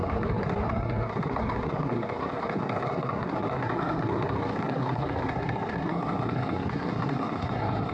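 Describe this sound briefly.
Diesel engine of a Volvo FH truck idling steadily.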